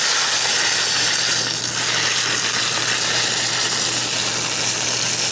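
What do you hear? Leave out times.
Chuck roast searing in hot olive oil in a 12-inch Lodge cast-iron Dutch oven, sizzling.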